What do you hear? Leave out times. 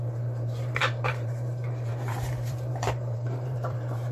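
Boxed Zippo lighters being handled: light clicks, taps and rustles of their cardboard gift boxes being put down and picked up.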